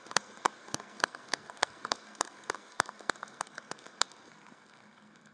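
Audience applauding, with one person's louder, sharper claps close to the microphone standing out about three times a second. The clapping dies away over the last second or so.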